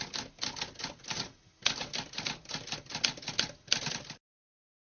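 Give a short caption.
Typewriter typing.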